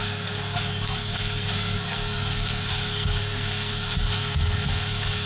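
Scrambled egg sizzling in a hot frying pan while a spatula stirs it, knocking against the pan half a dozen times, most of them in the second half. The egg is nearly cooked.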